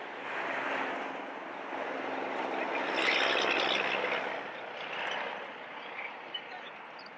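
An engine passing by, a broad rushing noise with a low hum that swells to its loudest a little past three seconds in and then fades away.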